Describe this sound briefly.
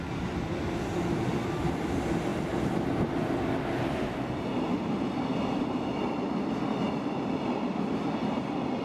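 Locomotive-hauled train of flat wagons running through a station without stopping.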